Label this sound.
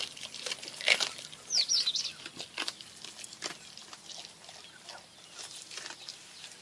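goat chewing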